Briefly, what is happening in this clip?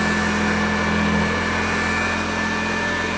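A 1960 Hoover Convertible Model 31 upright vacuum cleaner running steadily, a high motor whine over a low hum and the rush of air.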